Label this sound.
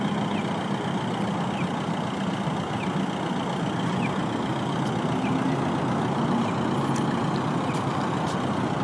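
police siren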